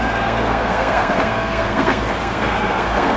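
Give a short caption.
Running sound inside the JR East E127-100 series electric car KuMoHa E127-105, which has a GTO-thyristor VVVF inverter, travelling between stations. A steady wheel-and-rail rumble with occasional clicks.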